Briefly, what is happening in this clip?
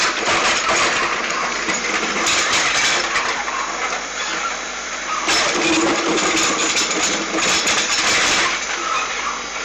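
Backhoe loader's diesel engine running steadily, with many sharp knocks and clanks scattered through it.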